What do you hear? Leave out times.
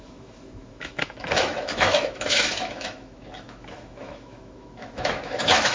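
Plastic parts of a Hot Wheels Ultimate Gator Car Wash toy playset clattering and rattling as it is handled by hand. The clatter comes in three bursts.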